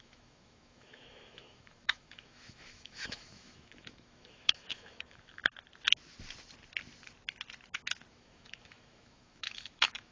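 Irregular small clicks and snaps of metal and plastic Beyblade parts being fitted and twisted together, about twenty in all, some sharp and loud.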